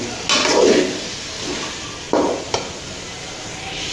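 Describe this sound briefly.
Metal spoon stirring chicken pieces frying in oil and spice masala in a metal pan.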